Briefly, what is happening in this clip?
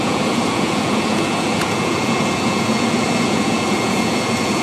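Boeing 747-400's Rolls-Royce RB211-524H turbofans at low taxi power, heard inside the cabin as a steady rumble with a thin high whine on top.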